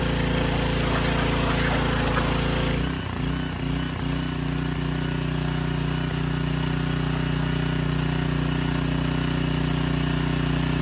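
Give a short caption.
Gas pressure washer.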